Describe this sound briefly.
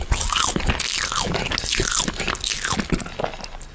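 Close-miked chewing and loud wet mouth smacking as German quark balls (fried quark dough balls) are bitten and eaten, a dense run of irregular clicks.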